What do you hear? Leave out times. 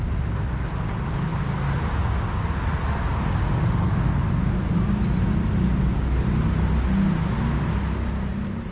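City street traffic: a motor vehicle's engine running close by with tyre noise.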